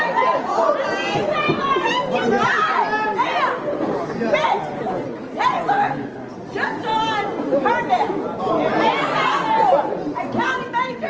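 Several women's voices shouting and chanting over one another, with crowd chatter around them.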